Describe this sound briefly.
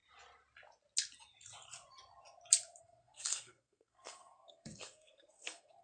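Close-up chewing of a hand-fed mouthful of rice and mustard greens: many short, wet mouth clicks and smacks.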